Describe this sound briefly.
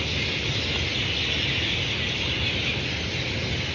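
A large flock of birds in the trees calling all at once, a dense, unbroken din of chatter; the flock is gathered in its migration season.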